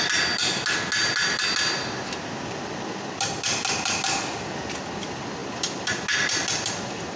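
Small hammer riveting a sheet-metal job on a steel anvil stake: quick runs of light metallic strikes, about four a second, with a short ringing note after each. The strikes come in three bursts with short pauses between, and a few more near the end.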